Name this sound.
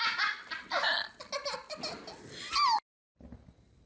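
laughter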